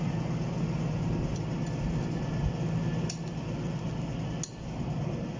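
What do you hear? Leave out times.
Steel automatic-transmission parts clinking a few times as clutch drums and a shaft are handled, over a steady low hum.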